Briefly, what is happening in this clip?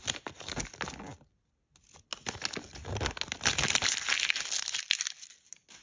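Close-up crinkling and rustling of a Kinder Joy toy's paper wrapper and folded leaflet being handled and unfolded, broken by small sharp clicks of hard plastic from the capsule and toy.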